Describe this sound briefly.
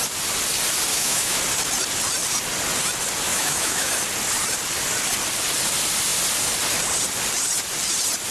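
Electric angle grinder with a thin abrasive disc grinding metal, a continuous hissing scream that dips and swells as the disc bites into the workpiece and eases off.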